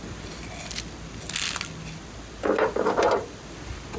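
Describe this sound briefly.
Small plastic containers clicking and knocking as they are handled and opened, with short bursts of rattling and pattering as little pieces are tipped out into a glass dish.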